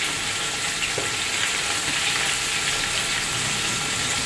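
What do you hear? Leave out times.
Small strips of pejerrey fillet frying in oil in a pan, a steady sizzle.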